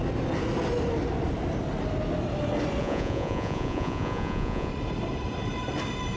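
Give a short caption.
R188 subway train running on the track.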